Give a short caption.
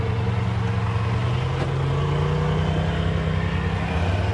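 Polaris RZR Trail S 1000 side-by-side's twin-cylinder engine running, heard from inside the open cab.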